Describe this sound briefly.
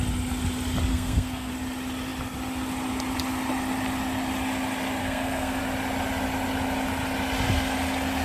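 Vehicle engine running at low speed on a dirt track, a steady drone that grows slowly louder.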